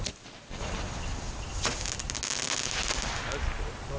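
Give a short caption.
Consumer fireworks going off.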